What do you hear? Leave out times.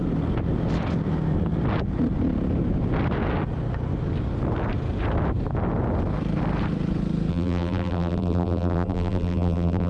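Suzuki RM-Z450 dirt bike's single-cylinder four-stroke engine running on the trail.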